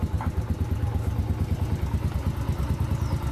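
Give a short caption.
Honda EX5 motorcycle's single-cylinder four-stroke engine idling steadily just after being started, freshly filled with new engine oil.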